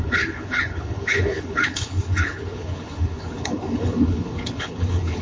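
A crow cawing, a series of about five short caws half a second apart in the first half, faint over a low rumble.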